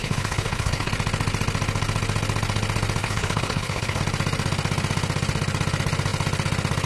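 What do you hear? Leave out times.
Single-cylinder piston engine on a test bench running on methanol, firing in a fast, even, hammering beat.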